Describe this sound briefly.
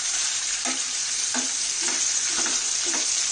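Pork curry sizzling in a metal frying pan while a metal spoon stirs it, scraping and clicking against the pan.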